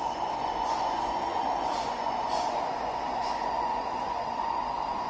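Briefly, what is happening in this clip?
Cabin of a Kawasaki–CRRC Sifang C151B metro car running through the tunnel: a steady rush of wheel and running noise, with a faint motor whine that rises and falls in pitch.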